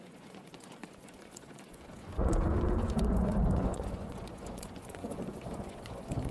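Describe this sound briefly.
Steady rain throughout.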